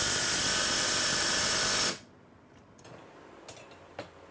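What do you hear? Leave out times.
Cordless power ratchet running in two steady bursts.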